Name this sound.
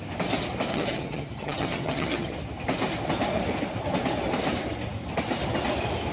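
train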